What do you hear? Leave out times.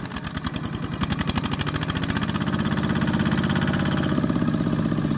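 Single-cylinder diesel engine of a two-wheel walking tractor working hard as it drags a loaded rice trailer through deep mud. The revs sag and pick up again several times.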